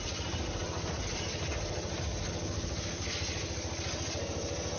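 Pickup truck engine idling steadily with its hood open, a fast even pulsing under a hiss.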